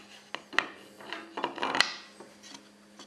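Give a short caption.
A plywood board handled against a stopped table-saw blade and the metal saw table.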